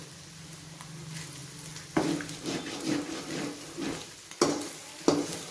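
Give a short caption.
Eggs and vegetables sizzling in a metal kadai.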